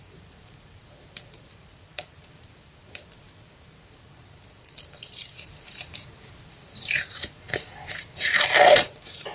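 A handmade tape-laminated paper sticker being peeled off its backing paper by hand, crinkling and crackling. A few faint ticks at first, then a run of scratchy crinkling from about five seconds in, loudest near the end.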